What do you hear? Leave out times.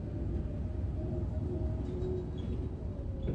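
City bus heard from inside the passenger cabin: engine and running noise with a steady low rumble and a thin steady hum.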